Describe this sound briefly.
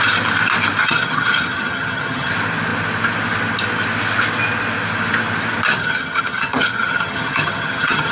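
A metal spoon beating a wet mixture in a plastic bowl, with irregular clicks and taps of the spoon against the bowl over a steady background hum.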